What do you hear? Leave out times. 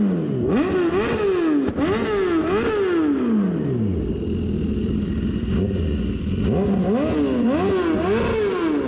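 2014 BMW S1000RR's inline-four engine idling steadily at a standstill.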